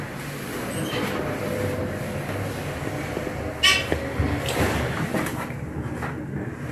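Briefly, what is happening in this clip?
Dover hydraulic elevator cab running, a faint steady hum inside the cab.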